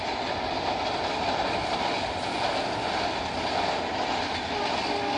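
Passenger train pulled by a Bangladesh Railway diesel locomotive running past, with a steady rumble and rattle of wheels on the rails. About five seconds in, a brief steady tone at several pitches joins in for about a second.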